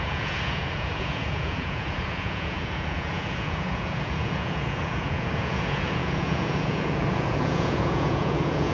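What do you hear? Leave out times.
Twin-engine easyJet Airbus A320-family jet taxiing past, its turbofan engines at low taxi power.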